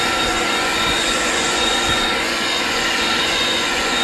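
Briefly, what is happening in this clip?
Leaf blower running steadily with a high whine over a rushing of air.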